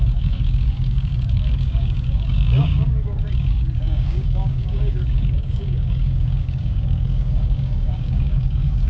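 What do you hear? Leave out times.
A steady, low engine rumble that runs on without a break, with brief rises in pitch a few times, under faint chatter of people talking.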